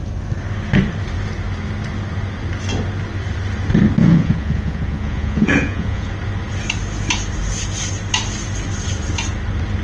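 Kitchen clatter of a stainless steel mixing bowl and utensils knocking on a work table. There are a few knocks, the loudest about three and a half seconds in, then a run of lighter metallic clinks over a steady low hum.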